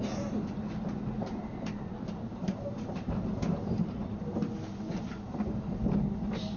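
Electric commuter train running, heard from on board: a steady low rumble with irregular sharp clicks from the wheels over rail joints.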